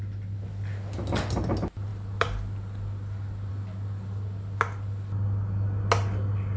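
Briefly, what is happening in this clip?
Metal spoon clinking and scraping against a ceramic bowl while stirring a thick batter-like sauce: a few scattered clinks.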